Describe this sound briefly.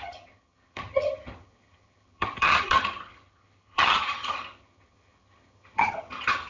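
A baby's voice: short breathy laughs.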